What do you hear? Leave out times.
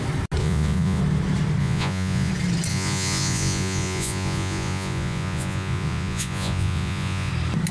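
Suzuki Alto 1000cc carburetted engine running steadily at idle with its valve cover off, with scattered light metal clinks of a spanner on the rocker-arm adjusters as the tappets are set.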